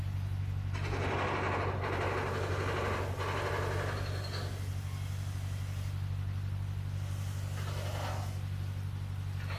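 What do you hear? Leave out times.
Motor boat's engine droning steadily, heard on board while under way.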